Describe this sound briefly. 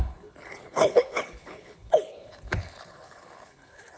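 A boy laughing in short separate bursts, some rising and falling in pitch, with a couple of sharp knocks in between.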